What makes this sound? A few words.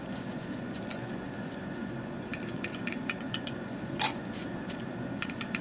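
lab items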